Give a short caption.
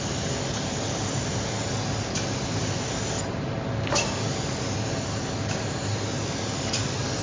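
DeVilbiss SRi Pro Lite gravity-feed spray gun hissing as it sprays the final coat of clear leather lacquer.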